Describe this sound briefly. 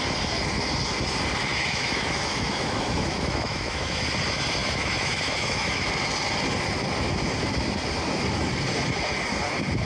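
A landed police helicopter's turbine and rotor running on the ground, with a steady hiss and a low rotor throb.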